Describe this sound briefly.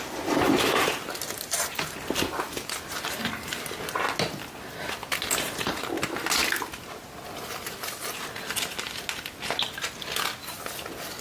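Hand digging and scraping at wet mud and loose shale around a half-buried glass bottle: irregular crunching and scratching, with small clicks of stone.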